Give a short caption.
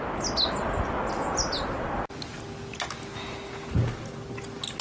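Several short, high bird chirps over a faint outdoor hiss.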